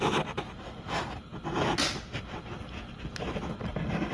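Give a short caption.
Irregular metallic rattling and clicking from an American Flyer 771 operating cattle farm accessory and its cattle car.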